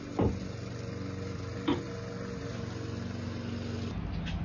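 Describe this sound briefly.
Soft handling knocks over a faint low hum as a Grizzl-E EV charger's rubber-jacketed charging cable is looped onto the wall-mounted charger's cable hook.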